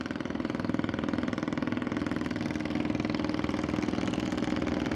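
A small boat engine idling steadily with an even, fast chug.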